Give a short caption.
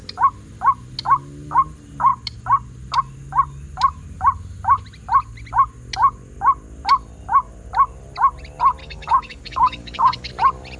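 White-breasted waterhen (ruak-ruak) call played as a lure through a homemade speaker.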